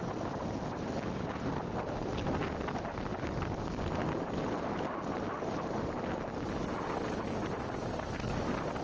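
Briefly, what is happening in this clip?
Wind rushing over the microphone together with road and traffic noise from a vehicle riding along a road.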